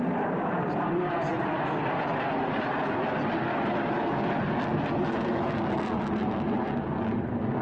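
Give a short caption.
Saab 37 Viggen's single afterburning Volvo RM8 turbofan, a loud, sustained jet noise from the aircraft flying its display.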